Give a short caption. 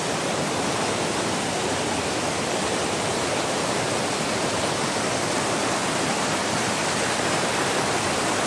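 River rapids rushing over boulders: a steady, even rush of white water.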